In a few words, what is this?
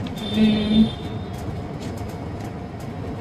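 room hum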